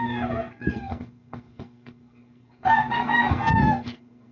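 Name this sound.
rooster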